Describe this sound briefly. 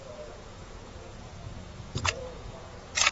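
Distant aerial firework shells going off as faint low booms.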